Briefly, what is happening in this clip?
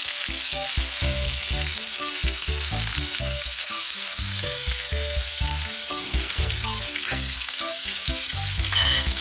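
Steak searing in hot oil in a frying pan.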